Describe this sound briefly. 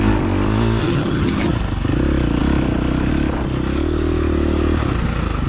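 Dirt bike engine running while riding a trail, its pitch rising and falling again and again as the throttle is opened and closed.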